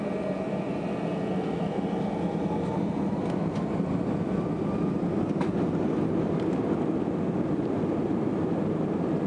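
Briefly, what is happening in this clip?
Airbus A319 jet engines spooling up to takeoff thrust, heard from inside the cabin over the wing.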